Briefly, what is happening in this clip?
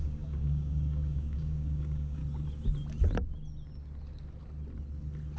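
Boat motor running with a steady low hum, broken by a few sharp knocks.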